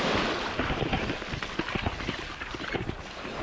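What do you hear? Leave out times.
Small waves washing up over sand at the water's edge, with wind buffeting the microphone in irregular low gusts.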